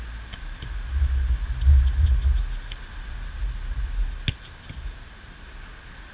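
A football struck sharply with the foot near the start and again about four seconds in, with a few fainter knocks between. A loud, irregular low rumble swells up in the middle.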